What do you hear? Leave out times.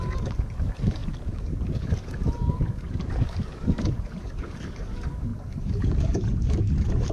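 Wind buffeting the camera microphone in a steady low rumble.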